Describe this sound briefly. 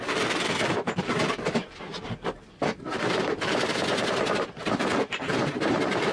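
Hand saw cutting by hand into a solid hardwood block, rapid back-and-forth strokes rasping through the kerf. There are a few short pauses between runs of strokes.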